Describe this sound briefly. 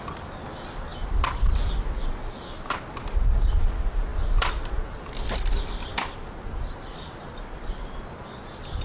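Umarex NXG multi-pump air rifle shooting BBs: a string of sharp clicks and snaps from the rifle being worked between shots.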